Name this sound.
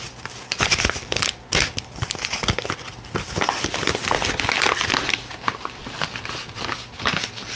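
packaging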